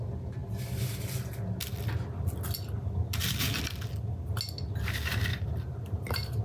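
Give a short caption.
Scattered clinks, knocks and scrapes of dishes and utensils over a steady low hum.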